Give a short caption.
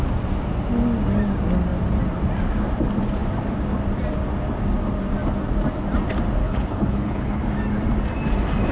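Steady outdoor city ambience: a constant low rumble of traffic and moving air on the microphone, with faint voices of passers-by now and then.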